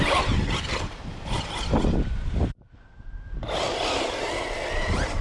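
Team Corally Asuga XLR 6S RC buggy running at speed onto dirt, its tyres spraying dirt, under heavy wind buffeting on the microphone. The sound drops out suddenly for about a second just before halfway, then builds back.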